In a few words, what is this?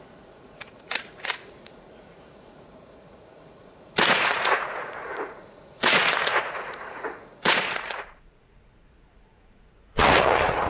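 rifle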